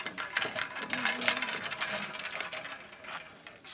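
Irregular metallic clicks and clinks of a steel well pipe and hand tools being worked at a borehole head, with the sharpest clink about two seconds in.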